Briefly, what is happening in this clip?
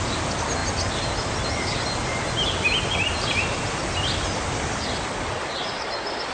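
Steady rushing of river water.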